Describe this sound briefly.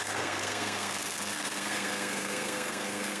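Alpina BL 510 petrol lawnmower running steadily while cutting tall, dry grass.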